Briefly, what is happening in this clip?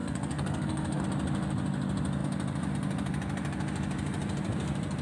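Fishing boat's inboard diesel engine running steadily under way, a low even drone, with water rushing along the hull.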